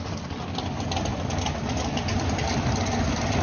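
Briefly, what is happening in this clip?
Modified G-body Chevrolet Monte Carlo drag car's engine revving hard at the drag-strip starting line, its pitch rising and falling.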